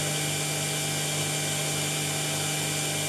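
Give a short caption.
Sieg X2 CNC mini mill running, its spindle whining steadily as an end mill cuts an aluminium workpiece.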